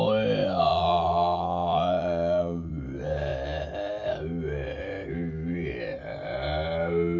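A man's voice doing Mongolian-style throat singing: a low drone held on one pitch, with its overtones shifting up and down over it. The drone dips briefly about three and six seconds in.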